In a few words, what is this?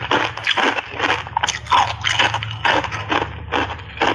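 ice chewing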